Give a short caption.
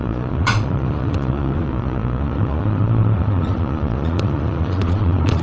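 Inside a moving city bus: steady engine and road rumble, with a few sharp clicks or rattles from the cabin.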